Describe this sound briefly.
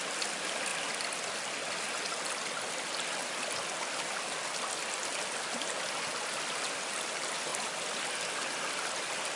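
A stream of running water, a steady, unbroken rush.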